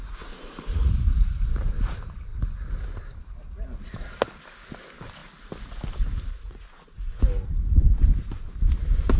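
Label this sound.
wind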